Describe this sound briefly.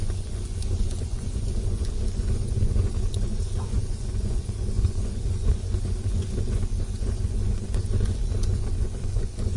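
A wood fire of dry branches burning: a steady deep rumble of flames with scattered sharp crackles and pops throughout.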